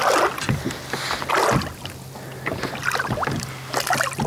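Water splashing in a few short bursts beside a kayak, the loudest about one and a half seconds in, as a small, feisty largemouth bass thrashes at the surface while being handled and let go.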